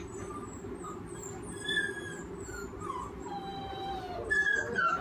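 Black puppy whimpering and whining in thin, high-pitched cries, faint at first, then a louder run of falling whines near the end. The puppy is fearful of people and is being handled on a leash.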